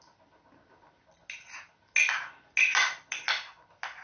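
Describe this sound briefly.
Eating sounds: a metal spoon scraping and clicking in a small glass dessert pot.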